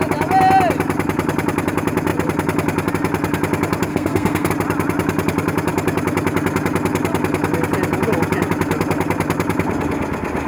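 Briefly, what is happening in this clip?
Motor boat's engine running with a fast, even chugging.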